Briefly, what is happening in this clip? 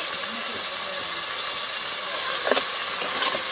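Oily soup base sizzling and bubbling in an iron pot over a wood fire, a steady hiss with small crackles.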